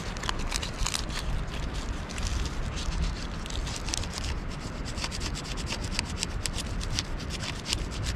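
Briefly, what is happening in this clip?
Small wood campfire crackling and snapping as it catches, with dense irregular pops over a rough hiss.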